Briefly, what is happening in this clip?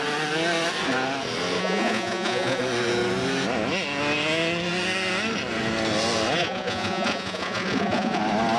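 Off-road motorcycle (dirt bike) engines revving hard and easing off as the bikes ride through a muddy track, the pitch rising and falling again and again with throttle and gear changes; at times more than one engine is heard at once.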